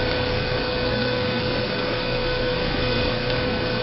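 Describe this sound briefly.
Steady electrical hum of several unchanging tones, one clearly stronger than the rest, over faint room tone.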